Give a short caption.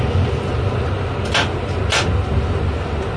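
Electric metre-gauge train running on its track, heard from the driver's cab: a steady low rumble of wheels on rail, broken by a few sharp clicks.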